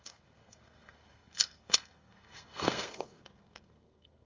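Small clicks and a short scrape from a Trejo Model 1 .22 rimfire pistol being handled and readied to fire another burst. Two sharp clicks come close together about two seconds in, and a brief scraping rustle follows about a second later.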